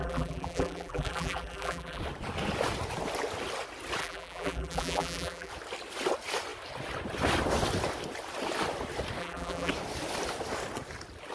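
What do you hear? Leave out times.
Bow wave of a Hunter 356 sailboat under sail, water rushing and splashing along the hull, with wind buffeting the microphone. The rush surges unevenly, with a couple of sharper splashes.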